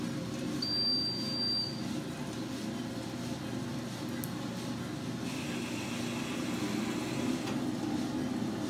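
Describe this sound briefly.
Diedrich drum coffee roaster running, its motors and fan giving a steady hum.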